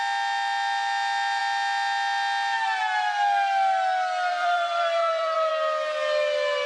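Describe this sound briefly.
B&M 20-AR-10 dual-rotor air raid siren sounding a loud, steady two-tone chord at full speed.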